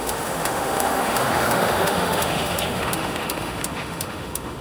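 A passing car's tyre hiss swells and fades, loudest about two seconds in, over a steady light ticking a few times a second.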